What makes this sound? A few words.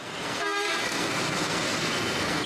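tractor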